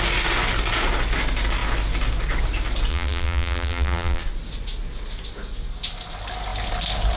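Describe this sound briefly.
Shower running, with water spraying and splashing.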